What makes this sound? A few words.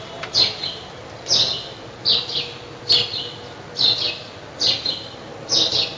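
frying food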